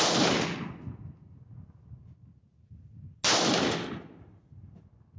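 Two shots from a .223 AR-15-style rifle, a little over three seconds apart, each trailing off over about a second.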